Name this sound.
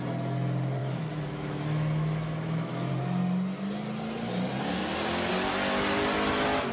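engine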